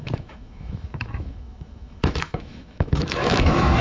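A cardboard shipping box being handled as it is opened: faint clicks, two sharp knocks about two and three seconds in, then about a second of rasping, scraping cardboard noise near the end.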